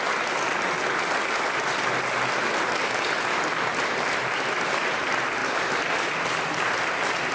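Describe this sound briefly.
Audience applauding, a steady, sustained ovation.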